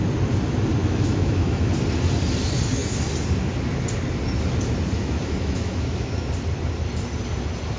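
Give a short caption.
GE diesel-electric locomotive of the GEA class (CM22-7i) drawing a passenger train slowly into a station.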